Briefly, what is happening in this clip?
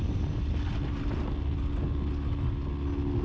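Phantom ultralight rolling on the ground: heavy wind buffeting on a wing-mounted microphone over the steady drone of its engine and propeller.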